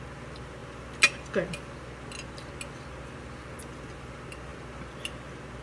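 Mouth sounds of someone chewing a mouthful of food: a sharp smack about a second in, then a few faint clicks spread over the following seconds.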